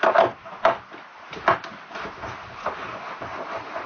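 Screwdriver and wire knocking and clicking against a solar charge controller's screw terminal block as a cable is fitted: a few sharp taps in the first two seconds, then fainter ticks and scraping.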